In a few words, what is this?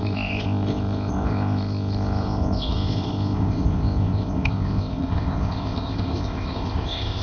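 bird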